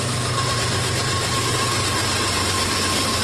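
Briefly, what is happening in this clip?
Norfolk Southern diesel locomotive running as it pulls a double-stack intermodal train past.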